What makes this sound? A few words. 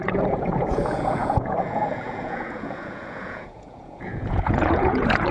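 scuba bubbles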